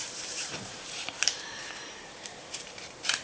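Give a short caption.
Sheet of paper being folded and creased by hand: soft rustles and short scrapes as fingers press the folds flat.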